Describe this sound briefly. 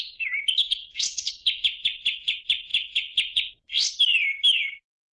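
Olive-winged bulbul (kapas tembak) singing.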